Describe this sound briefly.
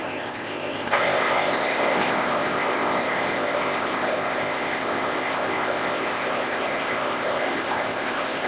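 Lathe turning a metal valve ball.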